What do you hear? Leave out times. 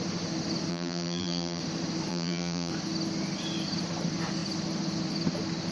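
Insects chirring steadily with a fast, even pulsing, over a steady low hum.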